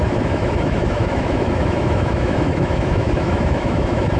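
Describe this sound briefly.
Steady rumble of a car's engine heard from inside the cabin.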